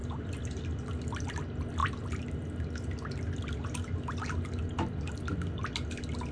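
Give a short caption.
Steady low hum with scattered small clicks and drips: water in a pedicure spa basin, and stainless steel cuticle nippers snipping around the toenails.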